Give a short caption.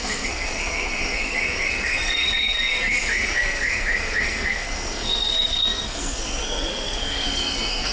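Forest ambience with several birds calling.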